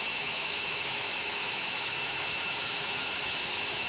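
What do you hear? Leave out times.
F-22 Raptor's Pratt & Whitney F119 turbofan jet engines running, a loud rushing noise with steady high-pitched turbine whine.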